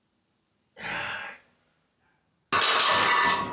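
A weightlifter's breath about a second in, then a loud, heavy exhale starting sharply near the end of a set of barbell bench presses.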